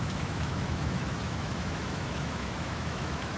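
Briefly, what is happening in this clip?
Heavy rain pouring steadily onto garden beds of wood-chip mulch, plants and grass.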